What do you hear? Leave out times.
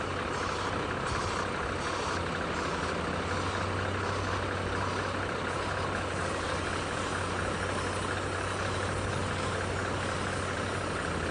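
Melbourne suburban electric trains: a Comeng train pulling out.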